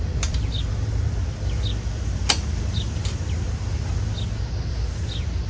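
A few sharp metallic clicks and ticks from the rear three-point hitch of a compact tractor being handled. The loudest click comes about two and a half seconds in. Under them runs a steady low hum, with faint short high chirps about once a second.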